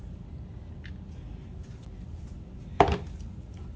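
A green plastic sieve with wire mesh handled over a worm bin, with faint rustling of dry, clumpy worm-bin material tipped off it. About three seconds in there is a single sharp knock as the sieve strikes the bin.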